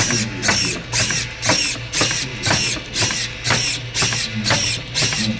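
Small servo motors of a robot built from Artec blocks whirring in short strokes about twice a second as its arms and body move.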